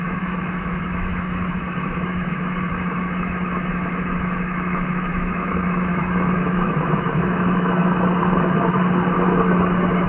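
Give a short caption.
Steady low hum under a muffled wash of noise, heard underwater in a pond.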